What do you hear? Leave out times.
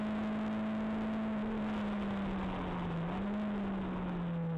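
Acura RSX Type-S's K20A2 2.0-litre four-cylinder engine at full throttle on track, heard from inside the cabin.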